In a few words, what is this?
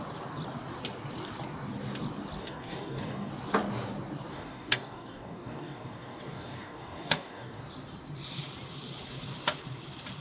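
frying pan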